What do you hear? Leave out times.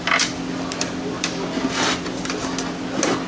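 Irregular small clicks and light knocks of hands working under a radio cabinet, handling it and fiddling the chassis mounting screws into place from below. A steady low hum runs underneath.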